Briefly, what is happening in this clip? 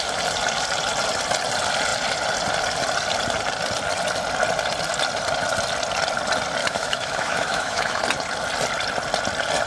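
Hot oil sizzling and crackling in a metal pot as sliced aromatics fry.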